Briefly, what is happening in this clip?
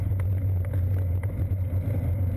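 Loud, steady low rumble of a bicycle rolling over pavement, picked up as vibration by a GoPro Hero 2 clamped to the seat post.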